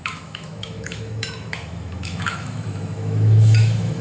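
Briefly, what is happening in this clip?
Steel ladle stirring a sattu drink with ice in a glass bowl, giving scattered clinks against the glass and ice along with the slosh of the liquid.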